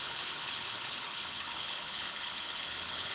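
Steady background hiss over a low mechanical hum, unchanging throughout.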